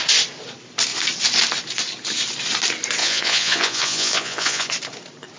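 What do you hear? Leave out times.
Sheets of lined notebook paper being crumpled and rustled by hand.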